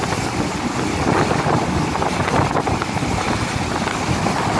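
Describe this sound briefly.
Gale-force wind buffeting the microphone on a ferry at sea: a loud, steady rush with irregular gusts.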